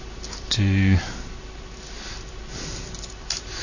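A few sparse computer keyboard keystrokes as code is typed, the sharpest click near the end, with one short spoken word about a second in.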